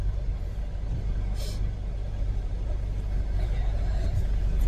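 Steady low rumble of a car running, heard from inside its cabin.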